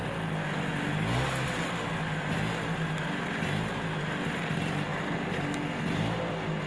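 Vespa T5 Classic's 125 cc two-stroke single-cylinder engine idling steadily while the scooter stands still.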